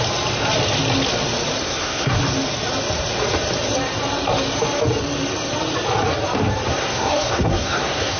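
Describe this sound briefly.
Kitchen tap running steadily into a sink, a continuous hiss, with scattered knocks and clatter of items being handled.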